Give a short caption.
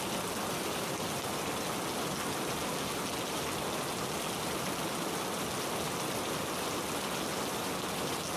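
Heavy rain falling steadily on water-covered ground: an even, dense hiss of splashing drops that keeps up without a break.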